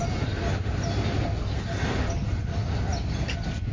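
A steady low rumble of outdoor noise with faint voices in the background.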